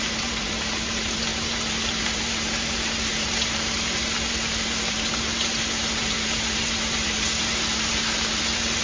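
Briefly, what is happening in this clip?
Swordfish cubes sizzling gently in a little olive oil in a non-stick frying pan over a low gas flame, with a few faint taps as more pieces are set into the pan with chopsticks.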